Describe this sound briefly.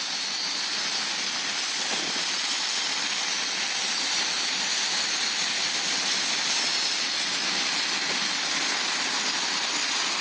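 BAE Hawk T1 jets' Rolls-Royce Turbomeca Adour turbofans running as the jets taxi, a steady high whine and hiss.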